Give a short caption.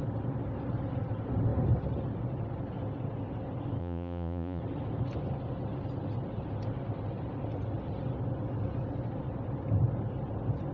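Steady low rumble of road and engine noise heard inside a car cruising on a freeway, with a few brief louder thumps.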